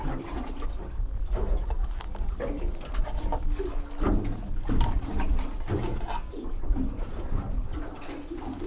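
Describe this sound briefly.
Water slapping and sloshing against the aluminium hull of a boat at rest, with irregular short knocks.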